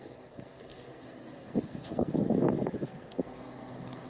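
Steady wind on the microphone, with a second or so of irregular knocks and rustling from handling about two seconds in.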